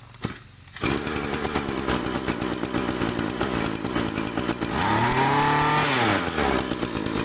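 Small brush cutter engine (34 mm bore, 26 cc) pull-started, catching about a second in and running fast. It is revved up and back down once about four and a half seconds in, then cuts off near the end.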